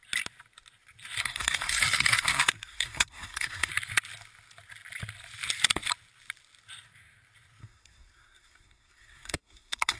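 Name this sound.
snow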